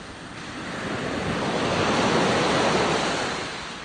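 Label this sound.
ocean waves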